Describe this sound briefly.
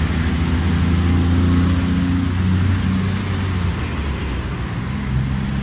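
Street traffic.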